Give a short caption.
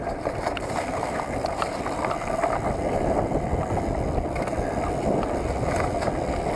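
Mountain bike rolling along a dirt forest trail: a steady rumble of knobbly tyres on the ground and a rattling bike, with occasional sharp knocks over bumps, picked up by a camera mounted on the bike.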